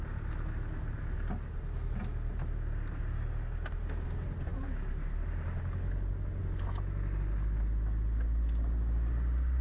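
Off-road 4x4's engine running at low speed, heard from inside the cabin, with scattered knocks and rattles from the vehicle over rough ground. The engine gets louder about seven and a half seconds in.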